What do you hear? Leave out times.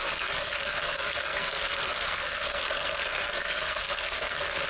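Steady rain, a constant hiss of falling water picked up by a trail camera's microphone.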